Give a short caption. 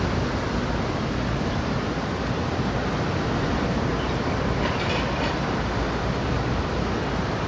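Steady wind and rain noise.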